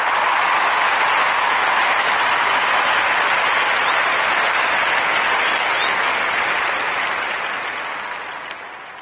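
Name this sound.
applause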